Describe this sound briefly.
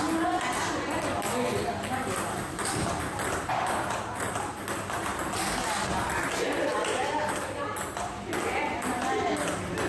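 Table tennis ball clicking off paddles and the table in a steady forehand-to-forehand rally, a continuous run of sharp ticks.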